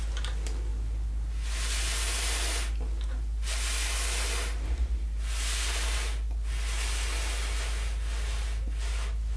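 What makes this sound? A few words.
straw blowing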